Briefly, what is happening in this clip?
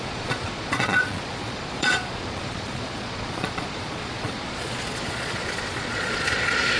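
Metal camp cookware clinking and knocking as it is handled over a campfire: a series of separate sharp clinks.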